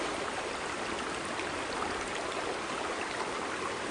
中路坑溪, 桃米里, Taiwan - Stream
small Stream
Zoom H2n MS+XY